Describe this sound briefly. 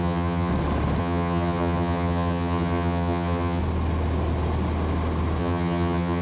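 Cessna 150's Continental O-200 four-cylinder piston engine and propeller running steadily, heard from inside the cabin as the plane taxis, with a strong low hum.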